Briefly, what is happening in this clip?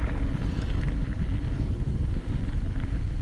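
Wind buffeting the camera microphone over the rumble and rattle of a mountain bike's tyres on a dirt trail during a fast downhill run.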